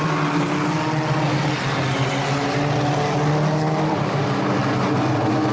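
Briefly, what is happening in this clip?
A pack of front-wheel-drive dirt-track race cars racing, several engines running hard at once, their overlapping pitches rising and falling a little as the cars pass and go round.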